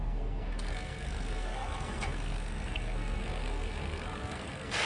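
Espresso machine running during a shot extraction: a steady pump hum, with a hiss coming in about half a second in as water is pushed through the group head. A short, loud burst of hiss just before the end.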